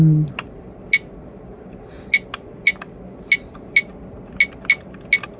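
A handheld camcorder's controls being pressed: about ten short, sharp beep-clicks at irregular intervals as its screen is stepped through menus and into record mode. A hummed note ends about half a second in.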